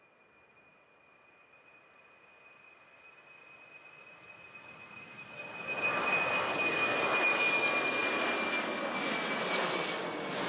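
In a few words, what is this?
airplane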